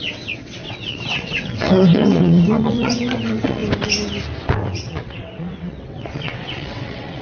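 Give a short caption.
Chickens clucking and calling, many short, falling calls, with flapping wings among them.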